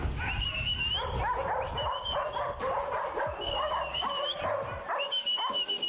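Puppies whining and yipping excitedly: several long, high whines of about a second each, overlapped by shorter yelps.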